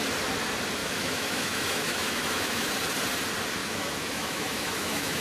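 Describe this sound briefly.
PKP Intercity passenger coaches rolling past along a station platform.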